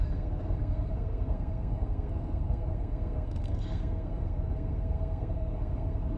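Steady low rumble of a semi truck's engine heard inside the cab, with a thin steady hum above it.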